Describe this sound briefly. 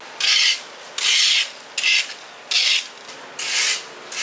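Footsteps scuffing on sandy, gritty ground at a walking pace.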